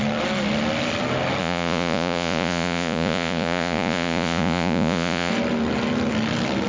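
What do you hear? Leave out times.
Several demolition-derby minivan engines revving up and down at once, their pitch rising and falling again and again.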